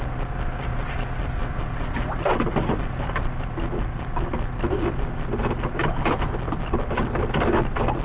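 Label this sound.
boat motor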